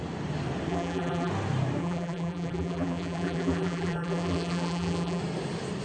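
Steady low rumble of motor vehicles running nearby, with hot water being poured from a kettle into a paper instant-noodle cup.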